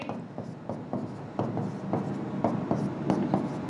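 Chalk writing on a blackboard: a run of short strokes as letters and bond lines of a structural formula are drawn.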